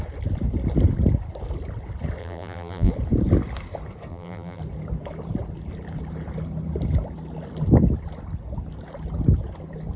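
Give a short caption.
Wind gusting over a phone microphone.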